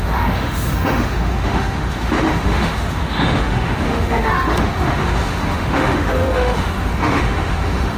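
Passenger train running on rails, heard from inside the carriage: a steady low rumble with occasional short knocks.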